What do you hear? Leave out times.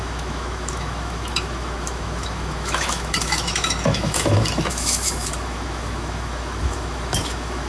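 Light kitchen handling: a plastic spoon stirring liquid in a glass container, with liquid poured in from a small bottle and scattered soft clinks and taps.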